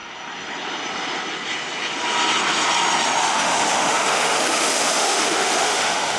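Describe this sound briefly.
Airbus A330's Rolls-Royce Trent 700 turbofans on final approach with gear down, passing low overhead.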